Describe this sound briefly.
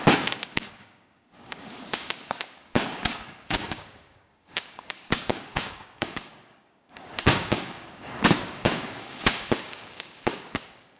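Consumer fireworks going off together in a finale: volleys of sharp bangs and crackling over a hiss.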